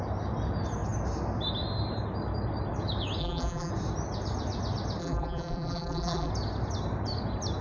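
Several small birds singing at once, a dense stream of high chirps and trills, over a steady low background rumble.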